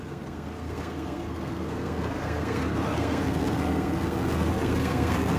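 Jet aircraft taking off: a steady, rushing rumble that grows gradually louder as the plane lifts off.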